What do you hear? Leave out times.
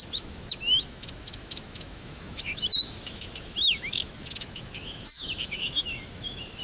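A flying insect buzzing in three short passes, a steady drone that comes and goes.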